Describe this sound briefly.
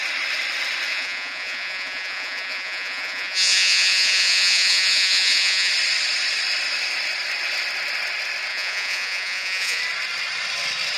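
H0-scale Jägerndorfer ÖBB class 2068 diesel locomotive model running along the track. Its ESU sound decoder plays diesel engine sound through a small speaker, mixed with the whir of its motor and gears.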